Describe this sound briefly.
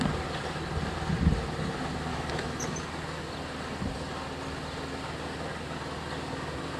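Steady background noise with a low hum, broken by a few dull thumps.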